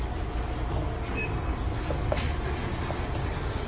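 Shop background ambience: a low steady rumble, with a few faint clicks and short faint high tones about one and a half seconds in and again near the end.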